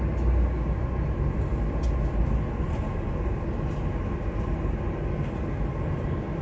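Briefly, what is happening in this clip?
Steady low engine and road rumble inside a car's cabin as it creeps forward in slow toll-gate traffic.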